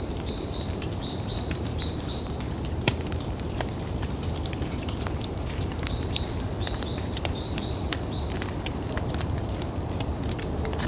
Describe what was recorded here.
The area here at the ''Stachel'' forest reserve can only be reached on foot. The hike leads across extensive meadows to the edge area between open country and the forest area where this recording was made. This field recording was recorded with a tree ear microphone setup. This extraordinary living space has always fascinated me. Now I am trying to make these unique moments audible for now and for the future of this very special place here in this protected area.